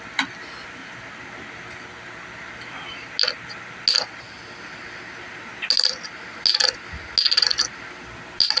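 Short, sharp, slightly ringing clicks, a few at a time in small clusters, starting about three seconds in after near quiet.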